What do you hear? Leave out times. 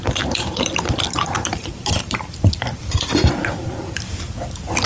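Close-miked chewing of raw roughscale sole sashimi, a steady run of wet clicks and mouth noises.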